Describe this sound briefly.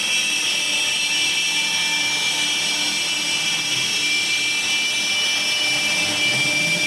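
Laguna Swift CNC router cutting a logo into 1/2-inch plywood: a steady, high spindle whine with the bit chewing through the wood. Lower tones underneath rise and fall in pitch as the machine works.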